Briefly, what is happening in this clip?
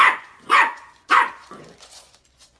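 A puppy barking at its own reflection in a mirror.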